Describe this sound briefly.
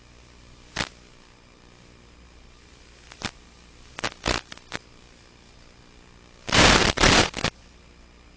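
Irregular bursts of crackling static from an analog FPV video receiver as the radio link breaks up, over a faint steady hum.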